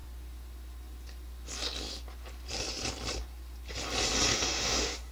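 A person eating with chopsticks: three short, noisy bursts of mouth-and-food eating sound, about two seconds in, about three seconds in, and a longer, louder one about four seconds in.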